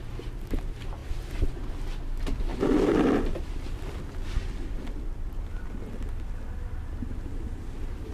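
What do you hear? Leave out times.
Footsteps across a travel trailer's floor with handheld camera-handling noise and a low steady rumble.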